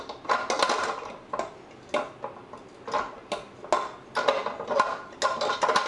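Stand mixer's stainless steel bowl clanking and scraping as it is handled and fitted back onto the mixer, a string of metal knocks, each ringing briefly.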